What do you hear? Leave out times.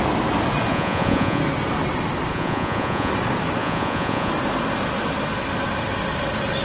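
A car engine runs steadily with a general traffic hum.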